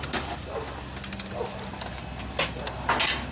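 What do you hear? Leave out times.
Scattered clicks, knocks and rattles of hand tools and the plastic and sheet-metal washing-machine control console being handled as its wiring harness is taken apart, over a steady low hum.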